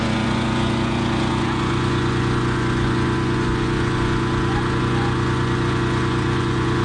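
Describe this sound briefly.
Small engine of a hot-air balloon inflator fan running steadily at speed, blowing cold air into the laid-out balloon envelope.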